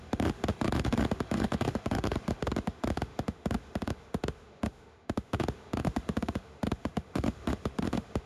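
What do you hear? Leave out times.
A continuous barrage of ground-launched sky-shot fireworks.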